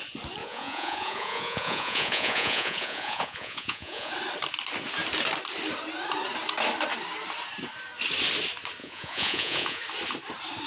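Small toy RC car's electric motor and gears whirring, the pitch rising and falling as it speeds up and slows. Scattered clicks and knocks run through it.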